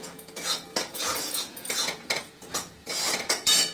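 A steel spatula scrapes and stirs in repeated strokes against a wok of thick jaggery syrup mixed with roasted peanuts and sesame. A louder metallic clatter with a sharp knock comes near the end.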